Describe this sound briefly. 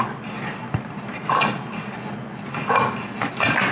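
Alemite 4035 lever-action oil gun being pumped.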